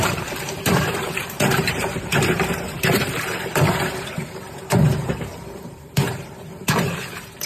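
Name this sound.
ice breaking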